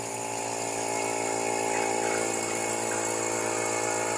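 Electric vacuum pump running with a steady hum, pulling vacuum on a vacuum press so the silicone membrane stays drawn down tight over a block.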